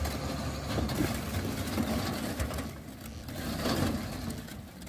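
A dump truck's engine runs steadily while its raised bed tips out a load of stone blocks. The blocks slide and tumble to the ground in rumbling, clattering falls, loudest about one, two and four seconds in.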